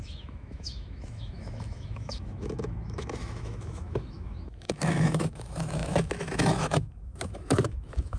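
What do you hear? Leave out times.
A cardboard box being unpacked.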